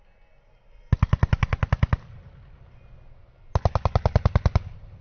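Fireworks going off in two rapid volleys of sharp bangs, about ten a second, each volley lasting about a second, with a short rumbling echo after each.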